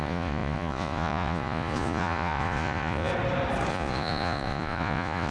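Tennis ball struck by rackets and bouncing on a hard court during a doubles rally: a few sharp pops, three in the first half and one more near the end, over steady background noise in a large indoor tennis dome.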